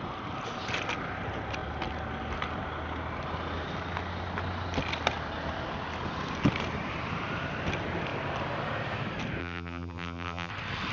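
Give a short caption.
A bicycle rolling along a paved trail: a steady rush of wind and road noise, with a few sharp clicks from the bike rattling.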